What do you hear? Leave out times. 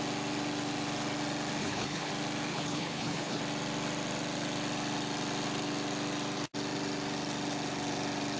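Victa Ambassador lawn mower's four-stroke Kirby-Lauson engine running steadily at an even speed.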